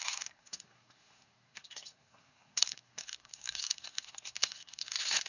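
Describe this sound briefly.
Plastic trading-card pack wrapper being crinkled and torn open by hand.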